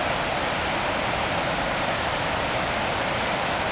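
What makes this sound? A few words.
river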